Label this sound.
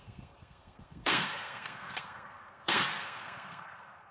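shotgun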